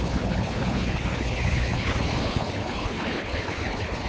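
Steady rush of rainwater running across the street into a storm drain, mixed with wind buffeting the microphone, and the hiss of car tyres on the wet road.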